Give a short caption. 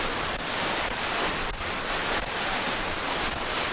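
Steady rush of waterfall and creek water.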